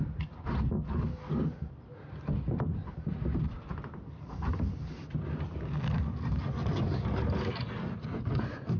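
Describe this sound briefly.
A wooden bed deck for a truck camper being slid and shifted into place: irregular knocks and scrapes of wood on wood.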